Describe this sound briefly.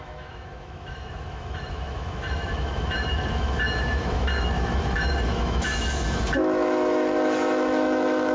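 CSX GE Evolution-series diesel locomotives running light, sounding a multi-chime air horn.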